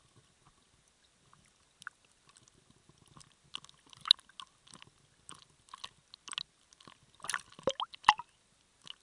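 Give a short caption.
Water movement and handling noise picked up by an underwater camera: scattered small clicks, crackles and squishy drip-like sounds that come in clusters.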